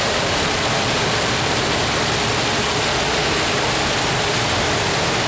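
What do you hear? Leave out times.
Rainwater pouring in a steady stream from an inlet channel into a berkeh, a traditional round water cistern, splashing onto the water below as the reservoir fills.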